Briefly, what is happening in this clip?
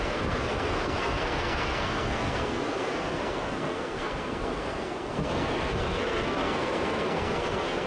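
Sea waves breaking and washing against the rocks of a jetty, with strong wind buffeting the microphone.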